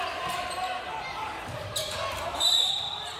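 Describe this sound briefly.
Basketball game in a gymnasium: a ball bouncing on the hardwood court amid a steady hubbub of crowd and player voices, echoing in the large hall.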